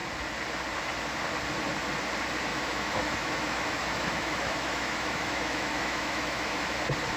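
Steady hiss with a faint hum underneath, and one brief low knock about seven seconds in.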